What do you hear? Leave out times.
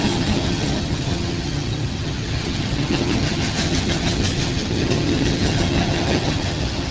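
Union Pacific coal train's hopper cars rolling past at speed close by: a steady rumble of steel wheels on rail with rapid clickety-clack, swelling and easing a little as the cars go by.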